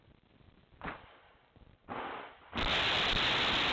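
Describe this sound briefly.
Dnepr rocket launching from its silo: two short bangs.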